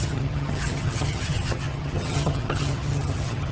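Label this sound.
squeegee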